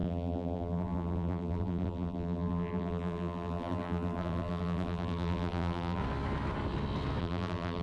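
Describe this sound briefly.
Honda CBR250RR motorcycle engine running under way, with wind rushing over the camera microphone.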